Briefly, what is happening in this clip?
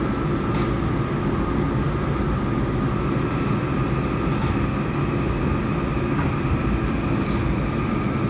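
Seoul Metro 4000-series subway train with Toshiba IGBT VVVF drive running, heard from inside the car.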